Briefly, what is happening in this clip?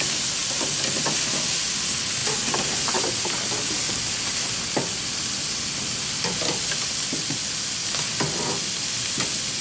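Chicken leg quarters sizzling steadily over hot charcoal, with scattered clicks and scrapes of metal tongs against the grill grate as the pieces are moved and turned.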